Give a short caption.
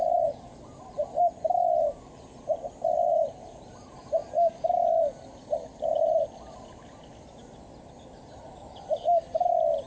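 Spotted dove cooing.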